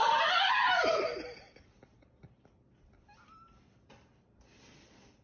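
A drawn-out, wavering high-pitched cry lasting about a second and a half, then only faint small sounds.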